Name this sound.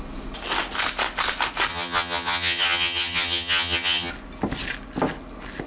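frying food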